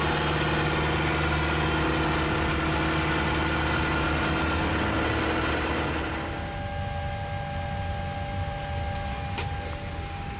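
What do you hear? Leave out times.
Steady engine drone with several held tones, like a machine idling.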